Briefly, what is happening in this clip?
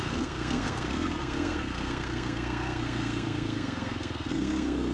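Motorcycle engine running on a woods trail ride, its pitch shifting with the throttle, with rattles and knocks from the bike over rough ground.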